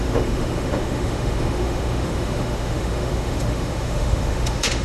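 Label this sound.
wiring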